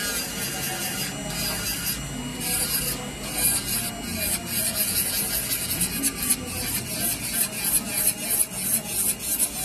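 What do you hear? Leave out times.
Electric nail drill at low speed, its white barrel bit buffing the surface of an acrylic powder nail in light gliding passes.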